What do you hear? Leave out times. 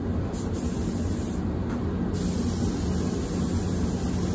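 Gravity-feed automotive spray gun hissing steadily as it lays the pearl mid-coat of a tri-stage paint onto a bumper, the hiss breaking off briefly a few times between passes. A steady low hum runs underneath.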